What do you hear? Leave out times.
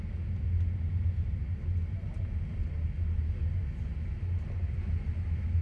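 Cabin noise of a Boeing 787-8 heard from a window seat over the wing while the aircraft taxis on the ground: a steady low rumble from its GEnx engines at low power and the airframe rolling.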